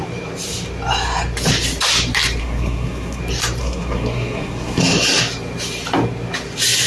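Hand-moving chunks of roast pork in a wok: a handful of short rustles, scrapes and knocks as the meat pieces are shifted and pressed, the loudest about four and a half seconds in and a brief hissy rustle near the end.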